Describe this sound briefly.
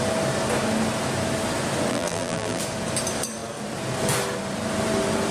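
A steady rushing background hum at a coffee stall.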